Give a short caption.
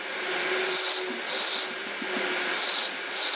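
Anycubic Kobra 2 Neo 3D printer during bed auto-leveling.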